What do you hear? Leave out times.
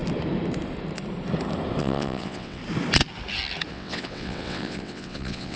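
Wind buffeting the microphone over waves washing onto a pebble shore, with scattered small clicks and crackles as driftwood kindling is handled.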